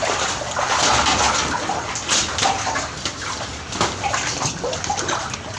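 Shallow floodwater splashing and sloshing as someone moves through it, in irregular splashes.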